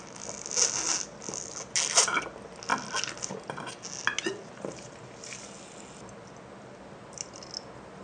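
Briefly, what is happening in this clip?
Plastic screw cap of a Seagram sparkling-water bottle twisted open.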